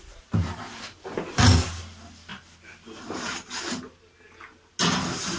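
A few knocks and bumps, like a cupboard or drawer being shut or something set down on a kitchen counter. The loudest is about one and a half seconds in, and a short rustling follows about four and a half seconds in.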